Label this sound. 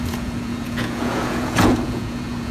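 knock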